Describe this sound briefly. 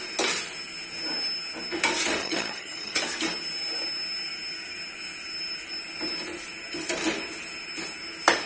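Long metal spoon scraping and knocking against a metal wok while stirring and roasting semolina in ghee for halwa, with irregular clinks and scrapes.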